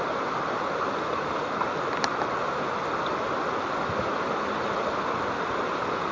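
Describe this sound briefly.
Steady rushing of flowing river water.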